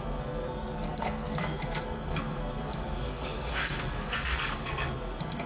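Scattered clicks and taps of a computer keyboard and mouse being worked, a cluster of quick clicks about half a second in and another around three and a half seconds in, over a faint steady high whine.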